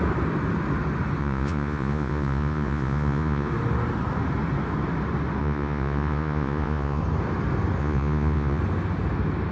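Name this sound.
jet airliner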